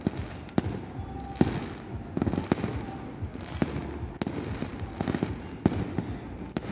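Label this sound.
fireworks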